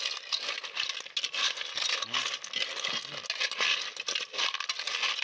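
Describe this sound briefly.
Sea snail shells clattering against one another and against a metal cooking pot as they are stirred with a metal spoon: dense, rapid clinking.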